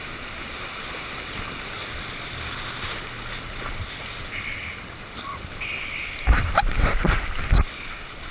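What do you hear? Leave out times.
Steady rush of whitewater rapids heard from an inflatable raft.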